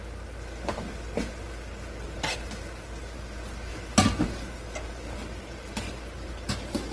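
A utensil stirring potatoes into sausage and sofrito in a frying pan: a faint steady sizzle with scattered clicks and knocks of the utensil against the pan, the loudest about halfway through.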